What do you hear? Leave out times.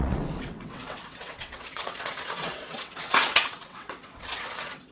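Eating and handling noise: a few light clicks of a plastic spoon against a paper noodle cup.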